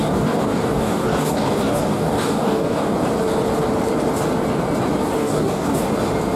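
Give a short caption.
Steady hum and rumble of railway coaches standing at a station platform, with a faint steady tone running under it.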